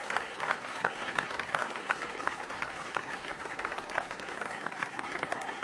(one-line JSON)
{"title": "riola-la banda al bar-take the cage train", "latitude": "44.23", "longitude": "11.06", "altitude": "255", "timezone": "GMT+1"}